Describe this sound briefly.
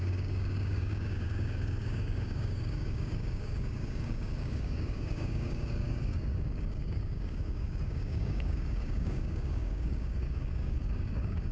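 Honda CB500X parallel-twin engine running steadily at road speed, with wind rushing over the bike-mounted action camera's microphone.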